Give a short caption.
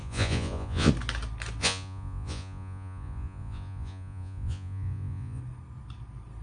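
Clear plastic packaging bag crinkling and crackling in a dense run of clicks as a cable is pulled out of it, with a few light knocks as the cable and a plug-in power adapter are handled and set down on a table.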